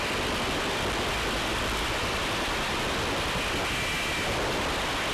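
A helicopter running in a hover, heard from inside the cabin with the door open: a loud, steady, rough noise with no distinct beat.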